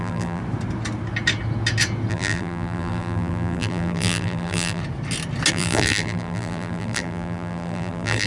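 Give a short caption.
Irregular small metallic clicks and taps of hand tools and loose hardware as the bolts of a car's exhaust valve actuator are undone.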